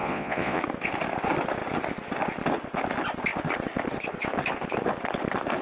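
Hoofbeats of a pony trotting on packed snow and ice: an uneven run of sharp clicks, loudest about three and a half to four and a half seconds in.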